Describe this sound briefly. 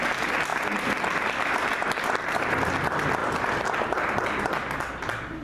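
Applause from an audience and panelists.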